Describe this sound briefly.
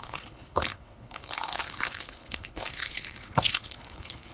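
Things being crushed under a car's tyre.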